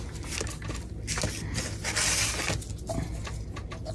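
Soft rustling and crinkling of glued paper being smoothed down with gloved hands, with scattered light clicks and one sharper tap about two-thirds of the way in.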